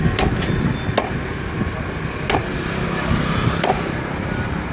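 Large knife chopping a fish into slices on a wooden chopping block: four sharp strikes spaced about one to one and a half seconds apart, over steady low background noise.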